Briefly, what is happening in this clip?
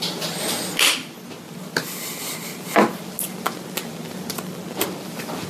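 Hand sounds from signing.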